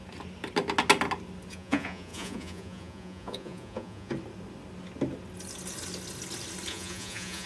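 Diesel fuel poured from a plastic jerrycan through a flexible spout into a diesel air heater's plastic fuel tank. A few plastic clicks and knocks come first, then a steady hiss of liquid filling the tank starts a little past halfway.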